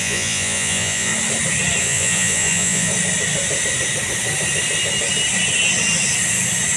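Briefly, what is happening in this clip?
Outdoor ambience of a shaded tropical coffee garden: a steady high insect drone at several pitches.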